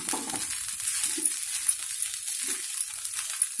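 Spatula stirring and scraping rice and potato pieces around a nonstick frying pan as they fry: a steady sizzle with irregular scrapes.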